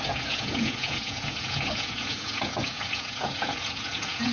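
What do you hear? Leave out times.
Food sizzling in a frying pan, with occasional taps and scrapes of a wooden utensil against the pan.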